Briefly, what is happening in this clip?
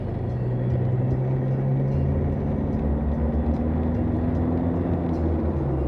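Car engine and road noise inside the cabin while driving, a steady low hum.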